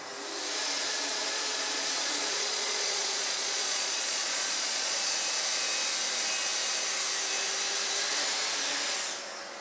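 Festool plunge-cut track saw starting up and cutting through a wooden panel along its aluminium guide rail, running steadily at full speed with a dust extractor drawing through the hose. Just before the end the saw cuts off and a quieter, steady extractor noise runs on.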